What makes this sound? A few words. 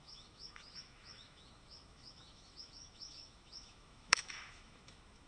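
golf club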